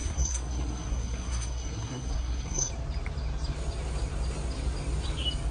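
Outdoor ambience: a steady low rumble with a few brief, high bird chirps, three in all.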